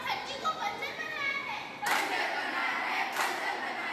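Children's voices in a hall: one young performer declaiming loudly, then about halfway through a group of children shouting out together, with a sudden loud noisy burst at the start of the shout.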